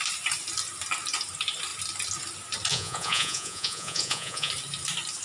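Pork belly pieces sizzling in their own rendered fat in a frying pan: a steady hiss with many scattered small crackles and pops, as the meat turns brown.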